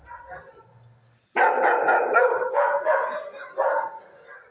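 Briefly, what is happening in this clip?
Dog barking in repeated runs of barks with short quieter gaps between them, vocally eager for treats.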